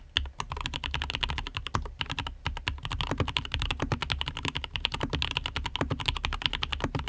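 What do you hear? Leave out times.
Dreadnought custom mechanical keyboard being typed on steadily: a fast, continuous stream of keystrokes from lubed Everglide Aqua King linear switches with filmed housings, broken by a few short pauses.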